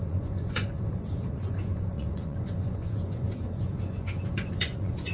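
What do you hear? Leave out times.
Cutlery clinking against plates and a bowl during a meal: a handful of light, separate clicks and clinks over a steady low hum.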